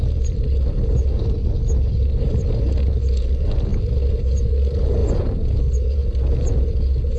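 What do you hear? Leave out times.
Steady rumble of wind and tyre noise from riding along on a bicycle.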